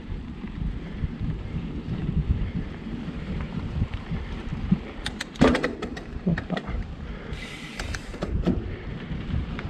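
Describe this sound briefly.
Mountain bike riding noise: wind buffeting the camera microphone over tyres rolling on a dirt trail, with sharp rattles and clicks from the bike.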